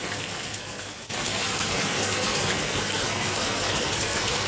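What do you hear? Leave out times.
Steady rain falling on leaves and wet stone steps.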